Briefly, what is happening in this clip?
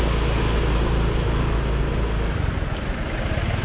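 Small motor scooter's engine running at low road speed, with wind rumbling on the handlebar-mounted microphone.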